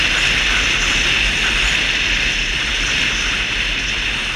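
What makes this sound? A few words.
wind noise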